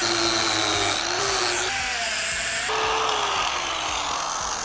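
Angle grinder grinding down a weld on a chrome-plated steel bumper, the motor's whine sagging and recovering under load. About three seconds in the harsh grinding hiss drops away as the disc comes off the metal and the grinder runs free.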